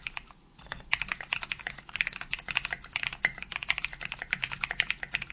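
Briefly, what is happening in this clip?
Steady typing on a TX60 custom mechanical keyboard with a brass plate, lubed linear switches (Kailh Pro Berry stems in MX Black housings) and SA-profile keycaps: dense, rapid keystrokes with a few short pauses.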